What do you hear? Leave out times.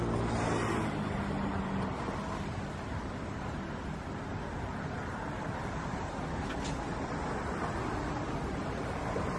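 Steady road traffic noise.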